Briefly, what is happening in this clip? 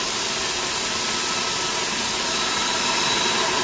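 Large circular saw on a log mill line, its blade trimming a squared log as it rides a powered roller conveyor.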